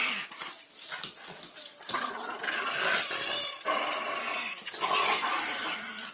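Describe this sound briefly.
A dog growling in play while tugging on a chew toy.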